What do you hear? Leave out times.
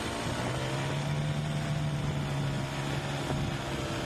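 Small motorcycle engine running under way, its pitch rising and falling with the throttle, over a steady rush of wind and road noise.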